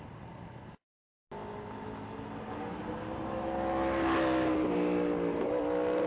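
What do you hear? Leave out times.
Yamaha Sniper 150 motorcycle's single-cylinder engine running under way, picked up from the bike along with wind noise.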